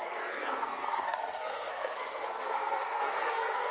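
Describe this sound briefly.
UH-1Y Venom helicopters running, twin turbine engines and main rotors together making a loud, steady noise, as one helicopter lifts off. The tone sweeps slowly up and down throughout.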